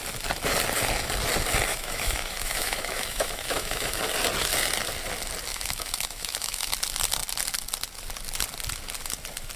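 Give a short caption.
Slices of pork neck sizzling on a wire grill over an open fire: a steady, loud sizzle packed with fine crackling pops.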